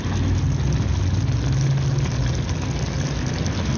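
Spinach-and-mutton curry simmering in the pot with a faint bubbling sizzle, over a steady low hum.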